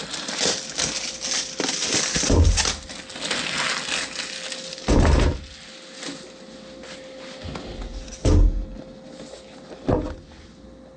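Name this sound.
plastic wrap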